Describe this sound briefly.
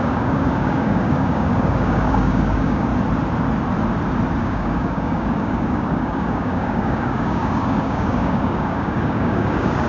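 Dense multi-lane expressway traffic.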